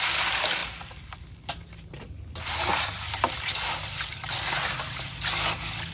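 Water poured into a metal basin of dry mung beans, then hands sloshing and rubbing the beans in the water to wash them, with small clicks of beans against the basin. The sloshing stops abruptly near the end.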